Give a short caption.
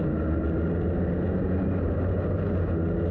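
Onboard sound of a SpeedSTR dirt-track sprint car's engine at racing speed.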